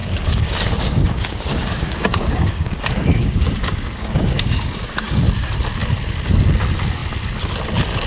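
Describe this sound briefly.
Mountain bike rolling fast down a dirt forest singletrack: tyres on dirt and leaf litter with a steady rumble, and frequent short knocks and rattles from the bike over roots and bumps.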